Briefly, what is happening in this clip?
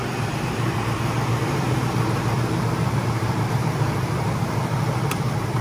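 Kundig Master 1350 twin-belt wide belt sander running with a steady low hum and motor noise.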